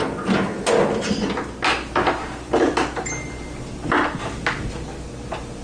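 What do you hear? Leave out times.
Knocks, clunks and rattles of fireplace surround panels and parts being handled and fitted together while a hand screwdriver is used.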